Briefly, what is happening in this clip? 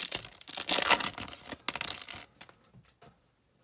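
Plastic wrapper of a baseball card pack crinkling and tearing open, with the cards rustling in the hand.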